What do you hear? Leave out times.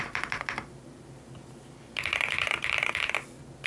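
Typing on a Qwertykeys QK80 custom mechanical keyboard with lubed Bsun Raw linear switches, a polycarbonate plate, full foam and PBT keycaps.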